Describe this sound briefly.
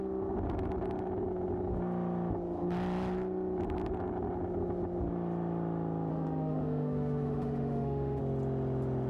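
Exhaust of a Porsche 981 Cayman S's flat-six through a SOUL valved exhaust, heard from a microphone on the rear bumper while driving.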